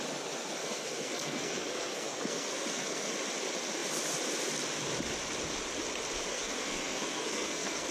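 Small creek rushing steadily over rocks and riffles.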